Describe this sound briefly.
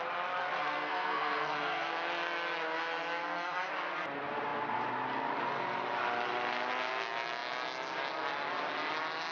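Several small touring-car hatchbacks racing through a corner, their engine notes overlapping and repeatedly rising and falling in pitch as they slow for the turn and accelerate out.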